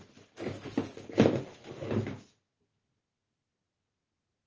Objects Falls Table
Many sounds of objects falling in a table. Open a drawer and looking for papers. Binaural sensation. If you like it or it helps you in some ways, please give me stars :)